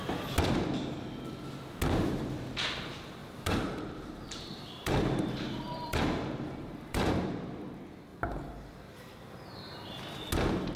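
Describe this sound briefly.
The back of an axe smashing small citrus fruits on a wooden chopping block.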